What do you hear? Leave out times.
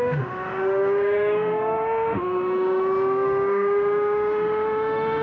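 Porsche 991 GT3's flat-six engine through an Evolution MotorSports stainless exhaust and headers, accelerating hard through quick upshifts: the exhaust note climbs, drops at each shift and climbs again.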